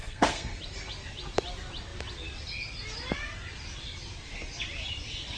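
Small birds chirping on and off over a low outdoor background, with a few sharp clicks, the clearest about half a second in.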